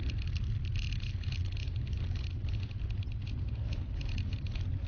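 Bicycle riding over block paving, heard on the bike's camera: a steady wind rumble on the microphone, with patches of rapid rattling clicks from the bike.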